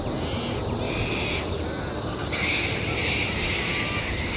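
Distant steady rumble of a Boeing 737-800's jet engines at takeoff power as it rolls down the runway. Small birds chirp over it, thickest from about two and a half seconds in.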